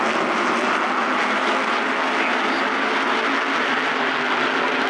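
Pack of SK Light Modified race cars running at speed, many engines overlapping in a steady din.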